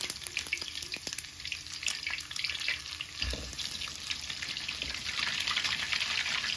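Thai omelette with glass noodles and minced pork sizzling and crackling in deep hot oil in a wok. About three and a half seconds in, a metal spatula turns the omelette over with a soft thump, and the frying grows louder afterwards.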